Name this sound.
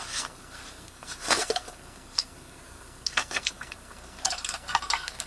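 camping cookware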